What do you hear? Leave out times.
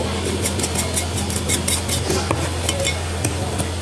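Cleaver cutting a grass carp on a wooden chopping block.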